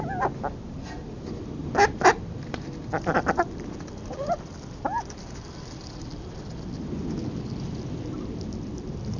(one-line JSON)
{"title": "The Ducks, Reading, UK - Honey and Pretzel and me doing the chores", "date": "2016-06-22 17:15:00", "description": "This is the sound of my two remaining naughty ducks, Honey and Pretzel. Sadly Bonbon is no longer with us. But as you can hear, the other two make up for it with extra quacking. Every day I give them clean water (which they destroy instantly) and some food pellets (which they sometimes eat, but sometimes they forget because they are too busy eating insects instead). I also periodically empty out their paddling pool, scrub all the poo and algae off it, and refresh it with clean water (which they destroy instantly... do you sense a theme?) They quack almost constantly and I love the sound. They have a very noisy, alarmed sort of sound which they direct at us and which you can hear here, but then also they have this little chuntering duck banter which they seem to do just between themselves. They are very rarely silent, even when they are just resting in the long grass they are muttering to each other in duck.", "latitude": "51.44", "longitude": "-0.97", "altitude": "55", "timezone": "Europe/London"}